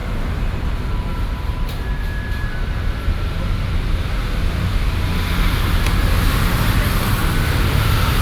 南昌公園, Taipei City - in the Park
in the Park, Child, Children's play area, Traffic sound